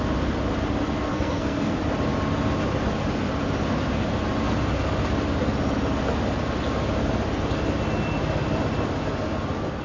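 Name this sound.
train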